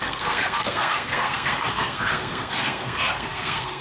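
A Staffordshire bull terrier puppy and an older Staffy playing tug-of-war, making a quick run of short, high play noises, about two or three a second.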